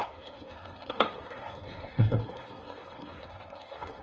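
Palak paneer simmering in a kadai with a soft bubbling, broken by a few short clinks and knocks of a steel spoon as garam masala is spooned in.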